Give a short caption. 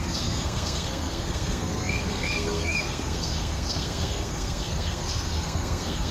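Birds calling.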